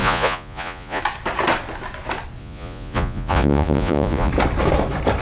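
Handling of blister-packed Hot Wheels cars on cardboard cards: irregular clicks, taps and light rustles of plastic blisters and card, with a few heavier knocks in the second half as packages are picked up and set down.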